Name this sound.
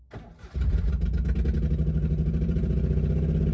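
truck engine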